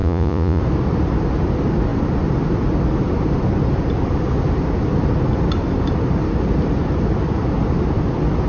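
Light metallic clinks of small steel plates being set down and stacked, a few of them about halfway through, over a steady low rumble.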